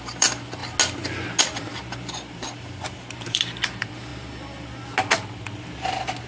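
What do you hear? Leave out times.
Sharp metallic clicks and taps as a typewriter's metal mainspring drum and its cover disc and washer are handled and fitted together: a few scattered clicks.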